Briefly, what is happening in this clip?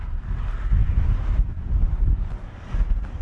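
Wind buffeting the microphone in uneven gusts, a heavy low rumble that rises and falls.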